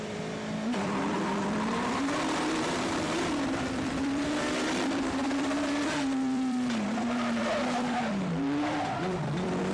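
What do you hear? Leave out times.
A Legends race car's Yamaha motorcycle engine, heard from inside the car.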